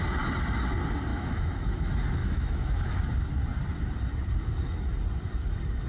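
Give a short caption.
Boeing 767-300ER freighter's twin jet engines at takeoff thrust during the takeoff roll: a loud, steady rumble with a high whine that slowly falls in pitch as the jet speeds away.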